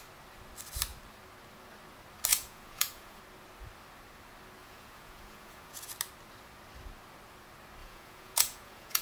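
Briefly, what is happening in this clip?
Copal leaf shutter of a Yashicaflex twin-lens reflex camera being cocked and fired over and over.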